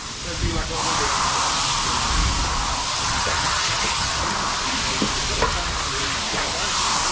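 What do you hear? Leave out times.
Steady hiss of running rinse water, with a squeegee swishing foamy water across a wet wool rug.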